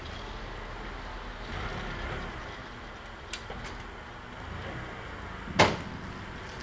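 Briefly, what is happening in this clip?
A vehicle engine running steadily while a tractor unit is manoeuvred slowly.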